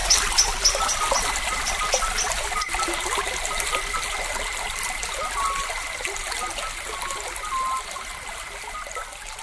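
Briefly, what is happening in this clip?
Steady rush of running water.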